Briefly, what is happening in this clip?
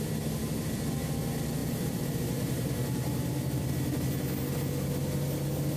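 Volvo B7LA articulated bus's diesel engine heard from inside the saloon, pulling through its ZF automatic gearbox. The engine note climbs.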